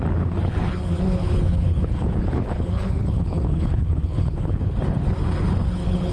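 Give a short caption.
DJI Phantom quadcopter's propellers and motors buzzing loudly and steadily.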